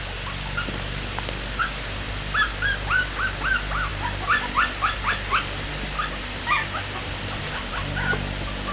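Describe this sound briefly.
Shih tzu puppy whimpering and yipping: many short, high-pitched cries in several bursts.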